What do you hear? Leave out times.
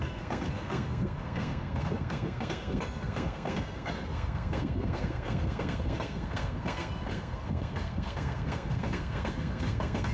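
Wagons of a freight train, empty flatcars, rolling past close by: their wheels clatter over the rail joints in a dense, steady clickety-clack over a constant rumble.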